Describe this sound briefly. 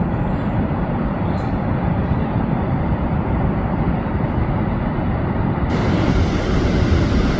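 Steady rushing of whitewater at Sandstone Falls on the New River.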